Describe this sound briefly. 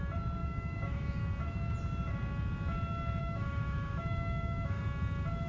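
Railway level-crossing warning siren sounding continuously, stepping back and forth between a higher and a lower note, warning that a train is coming and the barrier is closed. A steady low rumble runs beneath it.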